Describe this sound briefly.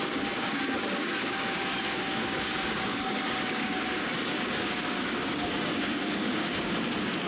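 Miniature railway train hauled by a miniature BR Class 31 locomotive, heard from on board while running along the track: a steady rumble of wheels on rail with some clickety-clack, and a faint steady whine through much of the ride.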